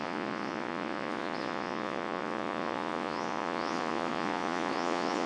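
Small birds giving short, high chirps that sweep upward, a few scattered and several close together in the second half, over a steady outdoor background hiss.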